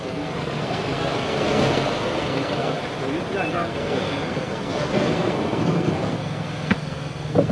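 A minivan's engine running as it drives up and pulls to a stop, with indistinct voices in the background and a single sharp click near the end.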